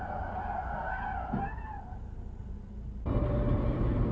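Car tyres squealing in a skid, a wavering high screech lasting about two seconds. Just past three seconds it gives way to louder, steady road and engine noise of a car driving.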